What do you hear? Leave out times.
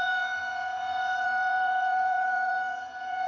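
Federal Signal 2001-130 rotating electromechanical warning siren sounding a steady single tone at full speed.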